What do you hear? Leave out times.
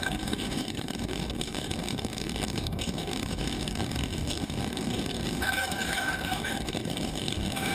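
Mountain bike riding fast down a rocky gravel singletrack: steady rush of wind on the bike-mounted camera's microphone with tyre and frame rattle.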